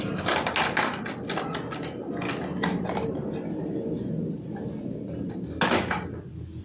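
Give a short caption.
Small hard objects clicking and knocking against each other as they are handled and set down.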